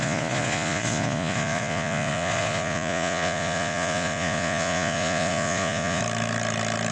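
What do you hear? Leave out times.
Allis-Chalmers farm tractor engine working under load as it pulls a transfer sled.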